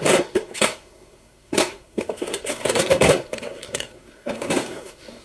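Handling noise from a vintage wirewound rheostat: its metal terminals, bracket and wiper parts click, scrape and rattle in several short clusters as the unit is turned in the hand against the bench.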